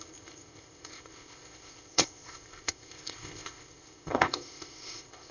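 Handling noises from a hand-held metal night-vision scope: a few sharp, separate light clicks and a short rustle as it is turned over in the hands.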